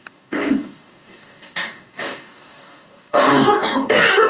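A person coughing in a few short bursts, then a longer, louder stretch of coughing and voice noise starting a little past halfway.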